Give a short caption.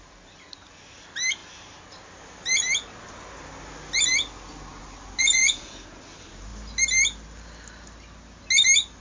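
Rainbow lorikeet screeching.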